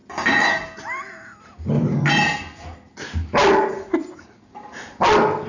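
Young Airedale terrier barking repeatedly, several loud, sharp barks about a second or so apart, at a steel food bowl that holds his ball.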